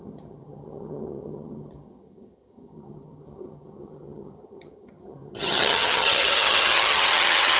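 Corded electric jigsaw switched on about five seconds in after a few light handling clicks. Its motor whines up to speed within a moment and then runs loud and steady at one pitch, the blade cutting nothing.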